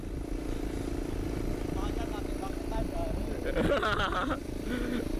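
Motorcycle engines running at a steady cruise, heard from on one of the bikes as it rides alongside another. A voice is heard briefly around three and a half seconds in.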